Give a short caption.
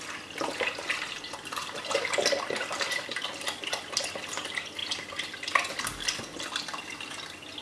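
Milk pouring from a one-litre carton into a steel pot of cooked rice, splashing unevenly.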